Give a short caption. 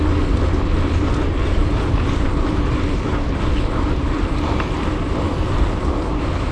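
Wind buffeting the microphone and the tyres rolling on a paved path while a bicycle is ridden at a steady pace, a continuous low rumble that doesn't change.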